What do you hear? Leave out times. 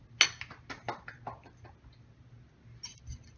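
Metal cutlery clinking and tapping against ceramic dishes while pot pie is spooned from a casserole dish into a bowl.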